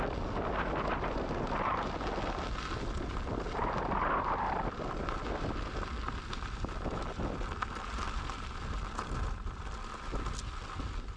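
Wind buffeting the microphone of a rider moving at speed on an electric unicycle, a loud steady rumble with many small knocks from the rough trail.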